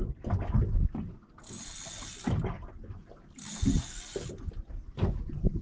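Fishing reel ratcheting and clicking while a hooked shark is played on a tightened drag, amid irregular low knocks, with two short hissing bursts about two seconds apart.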